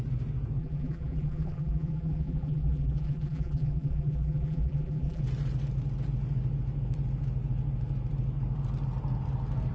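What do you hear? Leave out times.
Steady low rumble heard from inside a car, with a few brief clicks and rustles.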